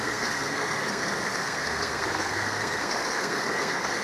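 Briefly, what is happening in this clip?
Steady, heavy rain falling on tree foliage, grass and a gravel driveway, with a few louder single drops tapping close by.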